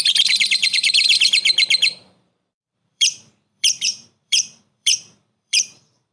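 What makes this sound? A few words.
lovebird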